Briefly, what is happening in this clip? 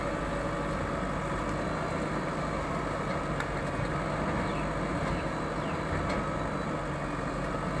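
JCB 4DX backhoe loader's diesel engine running steadily while the backhoe digs.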